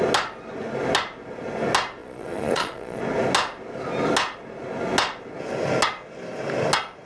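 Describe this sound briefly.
Blacksmith's hand hammer striking a handled tool set in red-hot truck-spring steel on a cast iron swage block.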